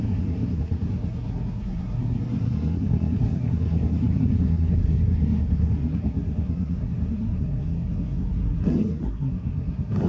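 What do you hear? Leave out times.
2011 Yamaha R1's crossplane inline-four engine idling steadily while it warms up.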